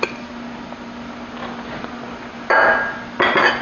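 A glass mixing bowl set down on a granite countertop: one sharp clink with a brief ring near the end, then a few lighter knocks.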